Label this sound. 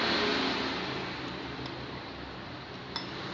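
spoon and bowl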